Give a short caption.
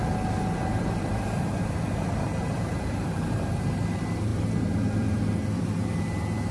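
Helicopter in flight heard from inside the cabin: a steady, loud drone of turbine engine and rotors with a low hum and a faint high whine.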